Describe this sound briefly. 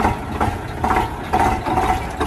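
A running engine.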